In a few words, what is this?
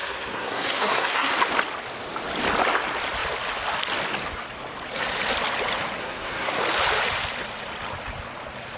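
water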